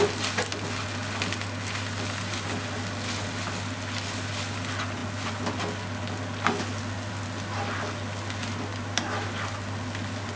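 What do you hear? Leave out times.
Fried rice sizzling in a nonstick frying pan as a spatula presses and stirs it.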